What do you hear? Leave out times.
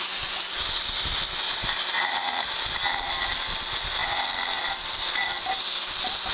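Small angle grinder with a diamond disc running steadily, grinding down the back of a ceramic tile. Its high whine is overlaid by a rasping grind that comes and goes as the disc is worked against the tile.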